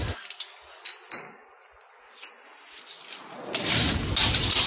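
Steel tape measure being handled: a couple of sharp clicks about a second in, then the metal blade scraping and clicking as it is flexed and wound back near the end.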